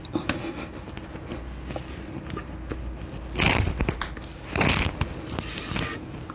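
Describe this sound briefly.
Spatula scraping thick cake batter out of a glass mixing bowl, in three short bouts of scraping.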